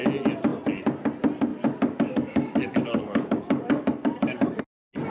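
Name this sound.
knocking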